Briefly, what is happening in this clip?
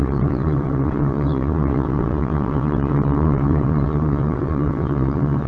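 Vehicle engine running as it drives, a steady low hum with road noise.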